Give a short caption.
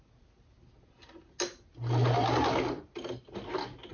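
Electric domestic sewing machine stitching through two layers of cotton fabric in short runs.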